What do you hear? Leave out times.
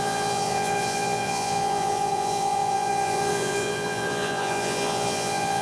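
OMNI 1325 CNC router with a carousel tool changer running: a steady machine whine that holds one pitch throughout, with a higher tone that drops in and out.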